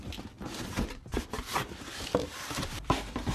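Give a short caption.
Cardboard packaging being handled: cardboard rubbing and scraping, with scattered light knocks, as the box is pulled and shifted.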